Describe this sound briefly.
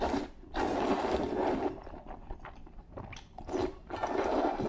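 Noodles being slurped from a bowl of spicy soup: several slurps.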